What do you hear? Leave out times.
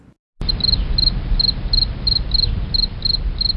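Insect chirping like a cricket.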